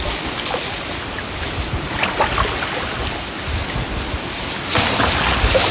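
Pond water sloshing and splashing as a man wades knee-deep and pushes a long dead branch through it, faint at first and louder from about four and a half seconds in.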